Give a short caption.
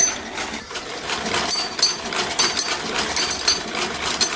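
Small vintage sewing machine stitching, its needle mechanism clattering in quick even runs that stop briefly a few times.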